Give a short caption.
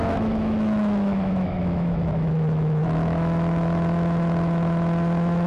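Elva MkIV's Coventry Climax FWA four-cylinder racing engine, loud from the cockpit, revs climbing steadily under hard acceleration.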